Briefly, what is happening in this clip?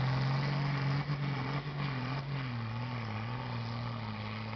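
Pulling tractor's diesel engine running flat out under load as it drags a weight-transfer sled down the track. The engine note is loud and steady.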